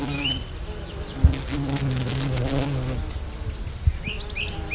Piddle Valley School - Bees in the lavender garden
Bees buzzing around the lavender garden. Children playing and a road in the distance.
Recorded on an H4N zoom recorder and NTG2 microphone.
Sounds in Nature workshop run by Gabrielle Fry.
Dorset, UK, 15 July 2015, 16:30